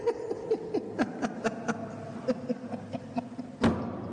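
Wedding guests murmuring and chuckling, with scattered sharp clicks and one louder knock near the end.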